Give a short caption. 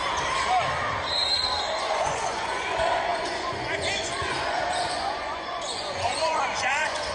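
Basketball game sounds in a gym: a ball dribbling on the hardwood, sneakers squeaking on the court, and steady crowd chatter in a large hall.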